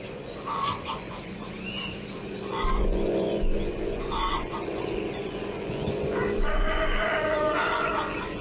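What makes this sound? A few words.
rooster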